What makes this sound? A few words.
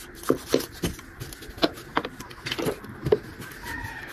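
wood handling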